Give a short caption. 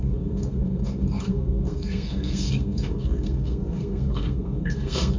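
Mouth sounds of someone chewing a mouthful of rice eaten by hand, with scattered soft clicks and smacks over a steady low hum.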